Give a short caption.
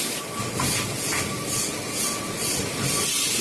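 Automatic vertical form-fill-seal packaging machine running: quick, evenly repeating hisses of compressed air from its pneumatic cylinders, with small clicks and a faint steady tone.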